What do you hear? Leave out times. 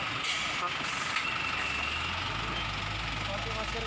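Diesel engine of an Isuzu NMR 71 light truck idling close by, a steady low hum.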